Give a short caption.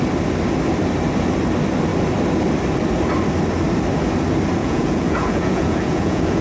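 Steady cabin noise of a Boeing 737-400 in flight, heard from a window seat over the wing: a loud, even rush of its CFM56-3 jet engines and the airflow past the fuselage. A few faint, brief ticks and tones sit over it.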